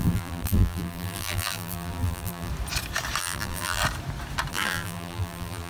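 Metal tools clinking as a spark plug socket, extension bar and adapter are handled and fitted together, with a new spark plug going into the socket: a handful of sharp, separate clinks spread over several seconds.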